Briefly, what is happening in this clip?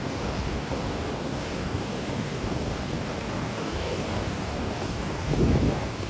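Sea surf breaking and washing up a sandy beach, a steady rushing wash of noise.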